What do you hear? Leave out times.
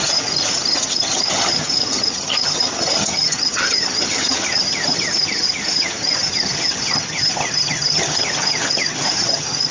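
Insects chirping in a steady, high-pitched, fast-pulsing chorus, with faint scuffs of a dog rolling and rubbing on artificial turf.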